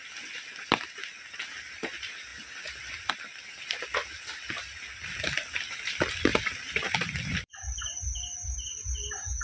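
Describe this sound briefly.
Heavy rain falling, a steady hiss full of small patters and drips.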